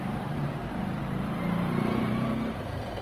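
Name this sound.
vehicle engine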